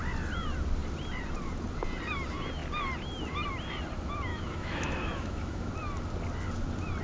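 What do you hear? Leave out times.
Several birds calling repeatedly, many short rising-and-falling calls overlapping one another, over a steady low rumble.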